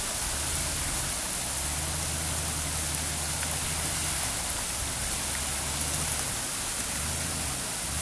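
Steady hiss of a rushing river, with an SUV's engine running low as it crawls over riverbed rocks; the engine rumble dips briefly near the end.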